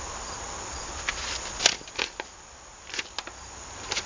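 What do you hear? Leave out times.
Crinkling and rustling from handling small plastic seal-kit bags and unfolding a paper instruction sheet on a workbench.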